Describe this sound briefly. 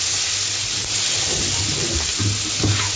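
Boiled eggs and almonds sizzling in oil in a frying pan as they are stirred by hand.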